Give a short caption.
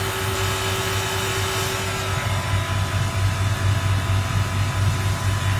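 Calorex 600 swimming pool heat pump running on its new R407C charge.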